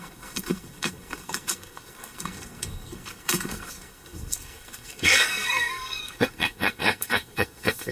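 Soft plastic clicks and taps of a trading card being handled and slid into a penny sleeve and rigid top loader, with a quick run of clicks in the last couple of seconds. A brief voice-like sound, the loudest thing here, comes about five seconds in.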